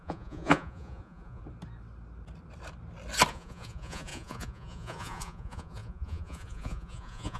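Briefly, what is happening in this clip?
A cardboard hair-dye box being opened by hand.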